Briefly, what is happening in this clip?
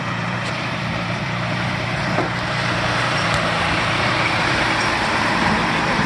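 A large railroad service truck's engine running as it drives through a shallow stream crossing, with water rushing and splashing around its tyres.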